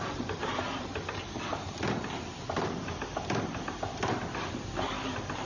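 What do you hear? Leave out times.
Automatic 18650 cell series/parallel spot welding machine running empty, with no cells being welded.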